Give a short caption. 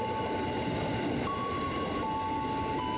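Ex-JR East 205 series electric commuter train pulling alongside the platform, its motors giving a whine that steps up and down in pitch.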